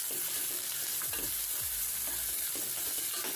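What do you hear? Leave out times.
Sliced onions sizzling in hot coconut oil with mustard seeds in a stainless steel pan, being stirred.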